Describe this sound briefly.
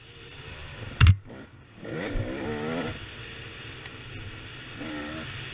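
KTM 300 two-stroke dirt bike engine revving up and down as the rider works the throttle on a trail. Sharp knocks and clatter are scattered through it.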